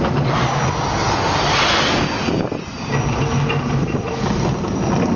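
Mirage volcano attraction erupting: a continuous deep rumble with louder rushing surges about one and a half seconds in and again near the end, as its gas flame jets fire.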